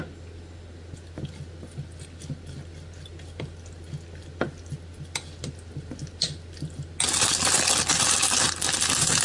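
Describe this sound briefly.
Kitchen prep sounds.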